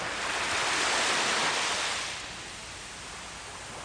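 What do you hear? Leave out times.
Surf.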